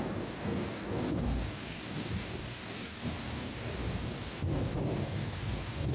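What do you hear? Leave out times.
Heavy rain falling steadily in a thunderstorm.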